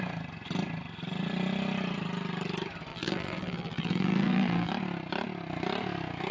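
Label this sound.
motorcycle exhaust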